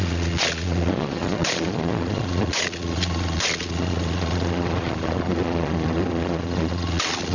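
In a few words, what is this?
wind noise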